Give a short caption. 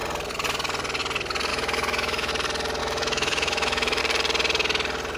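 Scroll saw running with a steady hum, its blade cutting interlocking puzzle-piece curves through a thin wooden puzzle blank. The cutting noise rises and falls as the wood is fed and steered.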